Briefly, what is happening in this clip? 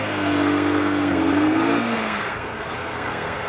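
Sinnis RS125's Yamaha YBR125-based 125cc single-cylinder four-stroke engine accelerating under way.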